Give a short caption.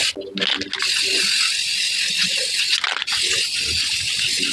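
Rust-Oleum Paint + Primer aerosol spray can hissing in long sprays.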